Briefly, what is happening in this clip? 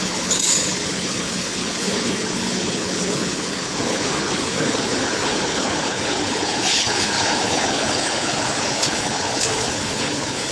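POLO DX 115 automatic knife-sharpening machine running: a steady hiss over a low hum, with a few sharp clicks.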